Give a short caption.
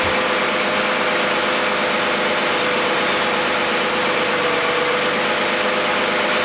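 2010 Toyota Camry's 2GR-FE 3.5-litre V6 idling steadily shortly after a cold start.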